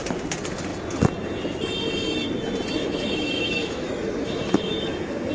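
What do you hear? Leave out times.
Domestic pigeons cooing continuously, with a few sharp clicks or knocks; the loudest knock comes late on.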